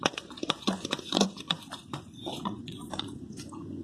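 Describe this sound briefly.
A dog licking and lapping liquid from the neck of a plastic bottle: a rapid, irregular run of wet tongue clicks and slurps.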